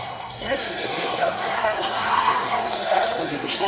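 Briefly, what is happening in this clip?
Basketball dribbling on a hardwood gym floor during live play, with voices calling out across a large gym.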